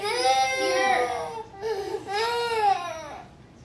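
A young girl crying: two long wailing cries, each rising and then falling in pitch, dying away near the end.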